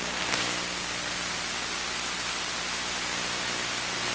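Steady static hiss with a low electrical hum, the empty audio channel of an analog FPV video link recorded on a DVR; one brief louder crackle about half a second in.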